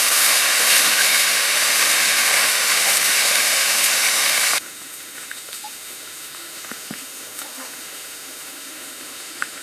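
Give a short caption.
Snake pieces deep-frying in hot oil in a wok, a steady sizzle that jumps louder or softer at a few edits.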